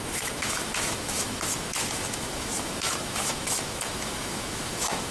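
A tarot deck being shuffled by hand: faint, irregular clicks and slides of cards against one another, with a couple of sharper clicks near the end.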